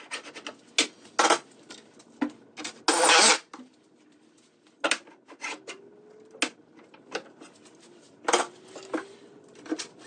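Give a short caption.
Workshop handling sounds: scattered knocks, clicks and short scraping rubs as a miter saw is pushed into line against a straight edge and fastened down to its bench.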